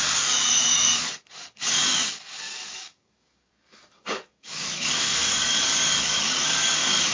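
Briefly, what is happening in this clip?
Bosch cordless drill boring two holes into a thin plywood strip. Each hole starts with a few stuttering trigger pulses.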